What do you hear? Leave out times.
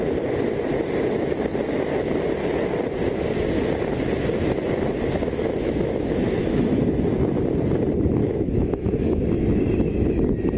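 BMW K1600GT on the move.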